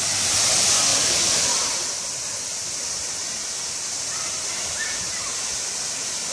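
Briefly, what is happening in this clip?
Stillhouse Hollow Falls.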